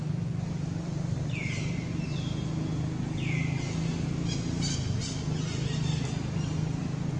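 A steady low engine hum running throughout, with a few high whistled bird calls falling in pitch and then a quick run of chirps in the middle.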